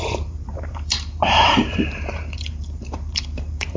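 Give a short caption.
Close-miked chewing of pakbet vegetables and fried tilapia, with many small wet mouth clicks over a steady low hum.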